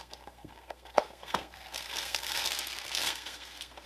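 Packing material crinkling and rustling as a boxed model train car is unwrapped, with a few sharp handling knocks.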